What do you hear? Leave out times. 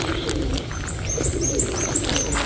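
Pigeons cooing over and over in low, wavering calls.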